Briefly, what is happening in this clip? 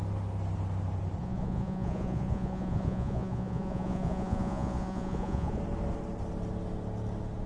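Ducati Monster 620's air-cooled L-twin engine running at a steady highway cruise, heard from the rider's seat over a constant rush of wind noise.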